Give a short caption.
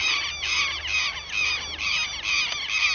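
Many birds calling at once.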